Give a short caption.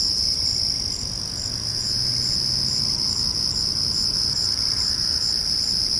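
Night insect chorus: crickets trilling steadily at a high pitch.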